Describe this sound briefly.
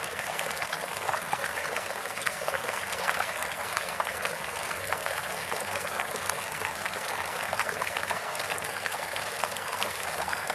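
Steady rushing water like a running stream, with fine crackles through it: a masking track of the kind used in subliminal recordings.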